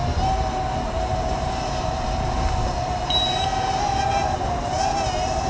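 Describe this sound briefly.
Dromida Kodo micro quadcopter in flight.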